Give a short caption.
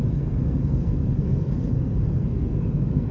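Airbus A320-212 in flight: a steady, even rumble of engine and air noise, heaviest in the low end, with a faint steady hum above it.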